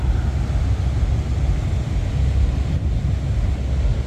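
Wind buffeting the phone's microphone in a loud, uneven low rumble, over the steady wash of sea surf breaking.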